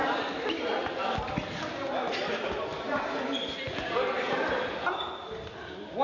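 Many people talking at once in a large sports hall, a continuous chatter of voices with a few dull thuds.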